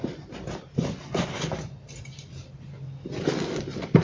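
Packing material being handled in a cardboard box: plastic film over a foam-packed parcel crinkling and rustling, with scattered small clicks. The sound is quieter in the middle and louder again near the end.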